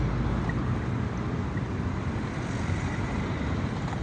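Steady rushing noise of road traffic passing close by, mixed with wind buffeting the phone's microphone.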